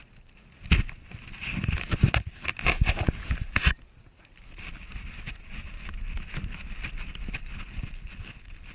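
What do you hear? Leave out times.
Knocks and rustling from a harness-mounted camera jostling on a walking dog's back.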